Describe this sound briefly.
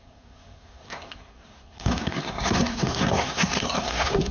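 Plastic bead necklaces clicking together as they are lifted off over the head. After a short quiet gap, brown packing paper rustles and crumples steadily as hands dig into a cardboard box.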